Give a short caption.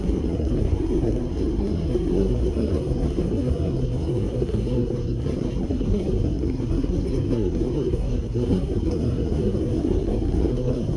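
Car driving fast on a race track, heard through a camera mounted outside on the hood: a loud, steady rumble of wind and road noise, with no clear engine note above it.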